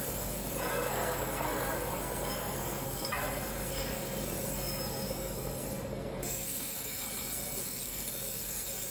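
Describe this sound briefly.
CNC plasma cutting machine cutting steel box section: a steady hiss from the cut over a constant machine hum.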